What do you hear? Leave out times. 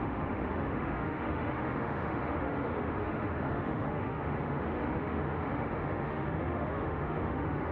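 Jet engines of a Boeing 737-800, its CFM56 turbofans running at taxi power: a steady, even rush of engine noise.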